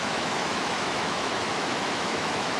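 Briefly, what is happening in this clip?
Whitewater of a Colorado River rapid rushing, a loud, steady, unbroken noise.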